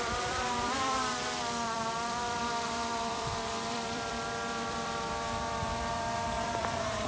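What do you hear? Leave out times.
Skydio 2 quadcopter drone hovering, its propellers making a steady whine that shifts in pitch a few times as it moves.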